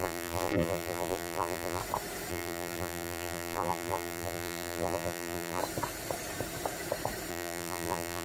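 Pot of beef pieces boiling in a little liquid: faint, irregular pops and bubbling. One louder knock about half a second in.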